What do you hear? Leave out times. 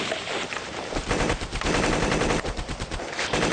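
MG42 machine-gun fire in long, rapid bursts.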